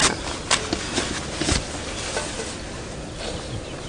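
A short hiss just after the start, then one sharp click about half a second in, over faint outdoor background with a few small ticks and rustles.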